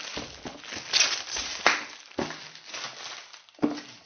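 Plastic shrink-wrap being torn and peeled off a board game box, crinkling and crackling in irregular bursts, with a short knock about four seconds in as the box is handled.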